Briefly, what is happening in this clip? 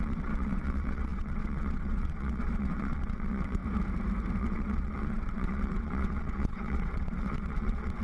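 Steady rush of wind over a bicycle-mounted GoPro's microphone during a fast downhill run on an asphalt road, with the tyres humming on the road underneath.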